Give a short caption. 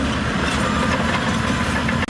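SHANTUI crawler bulldozer's diesel engine running steadily under load.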